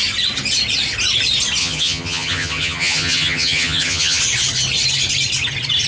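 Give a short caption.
Budgerigars chirping and chattering in a dense, continuous stream of short calls, over a faint steady low hum.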